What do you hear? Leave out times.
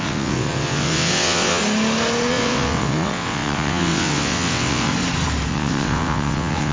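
Car engines revving hard.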